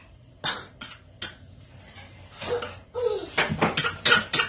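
Clattering and clicking of small hard objects: a few separate clicks, then a busier run of clatter in the second half.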